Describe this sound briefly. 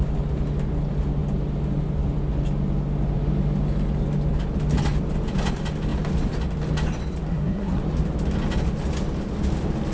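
Mercedes-Benz OH 1526 coach driving along the highway.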